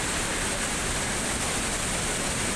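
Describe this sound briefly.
Steady, even rush of falling water, with no breaks or changes.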